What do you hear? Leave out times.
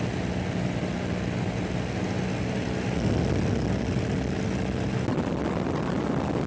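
Steady drone of an aircraft's engine, heard from aboard.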